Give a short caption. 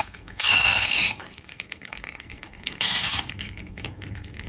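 Rainbow lorikeet chicks giving harsh, high-pitched begging calls while being spoon-fed formula, about eight short raspy bursts with gaps between them.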